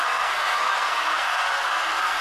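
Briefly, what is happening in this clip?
A steady, even rushing noise, with faint low tones coming and going underneath.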